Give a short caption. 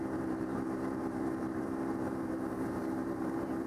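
Boeing 757-200's Pratt & Whitney PW2037 turbofan at climb thrust, heard from a window seat over the wing: a steady jet roar carrying a stack of low buzzing tones, the 'buzzsaw' noise of the fan blade tips running supersonic.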